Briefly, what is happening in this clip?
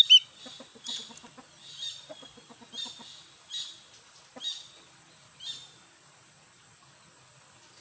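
Javan grey-throated white-eye (opior jawa) calling.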